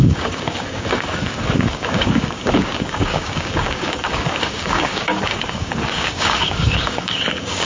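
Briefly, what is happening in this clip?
Footsteps of a person walking on wooden decking, a run of irregular light knocks and scuffs.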